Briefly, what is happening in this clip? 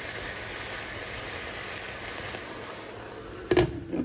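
Chicken pieces sizzling in hot oil in a frying pan as sliced vegetables are tipped in.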